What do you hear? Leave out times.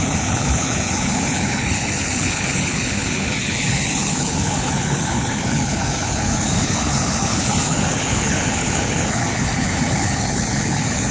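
Steady, even noise of airport surroundings with a faint constant tone in it; nothing stands out.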